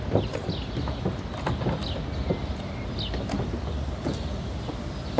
Großer Tiergarten, Straße des 17. Juni, Berlin - Berlin. Tiergarten – Am Neuen See
Standort: Bootssteg. Blick Richtung Nordwest.
Kurzbeschreibung: Café-Gäste, Vogelgezwitscher, Reinigung von Booten und Steg, Ausflügler.
Field Recording für die Publikation von Gerhard Paul, Ralph Schock (Hg.) (2013): Sound des Jahrhunderts. Geräusche, Töne, Stimmen - 1889 bis heute (Buch, DVD). Bonn: Bundeszentrale für politische Bildung. ISBN: 978-3-8389-7096-7